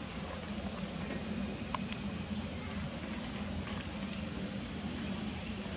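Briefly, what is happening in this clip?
A steady, high-pitched chorus of insects, trilling without a break.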